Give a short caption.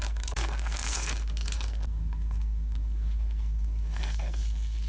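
Kraft paper wrapping being torn open and a binder's clear plastic wrap crinkling as it is handled and peeled off.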